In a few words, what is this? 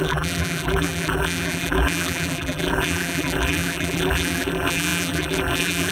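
dirt bike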